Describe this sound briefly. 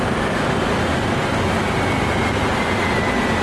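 Road traffic: vehicles passing with steady tyre and engine noise.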